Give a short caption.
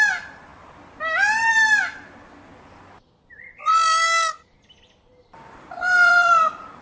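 Peacock (Indian peafowl) calling.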